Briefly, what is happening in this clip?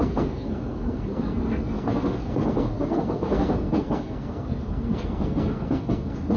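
Odakyu 3000 series electric train heard from inside a motor car.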